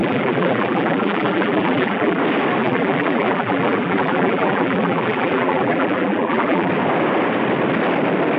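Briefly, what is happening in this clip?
Sustained, dense battle noise of rapid machine-gun fire, steady in level throughout, on an old sound-film track with no high end.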